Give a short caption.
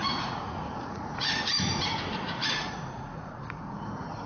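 A hornbill calling.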